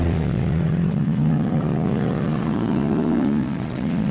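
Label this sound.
race car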